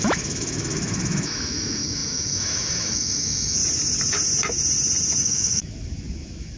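A steady, high-pitched chorus of insects, its level jumping abruptly a few times. A short falling whistle just after the start and a couple of sharp clicks about four seconds in stand out above it.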